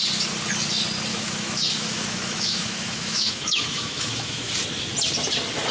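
Small birds giving short, high chirps now and then over a steady low background hum.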